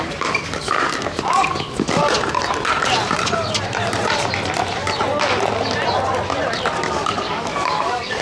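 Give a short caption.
Pickleball paddles hitting plastic balls on several courts at once: irregular, frequent hollow pops, over background chatter of players and onlookers.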